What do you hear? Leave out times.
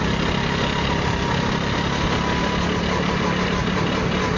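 Go-kart running steadily on track, heard from the driver's seat.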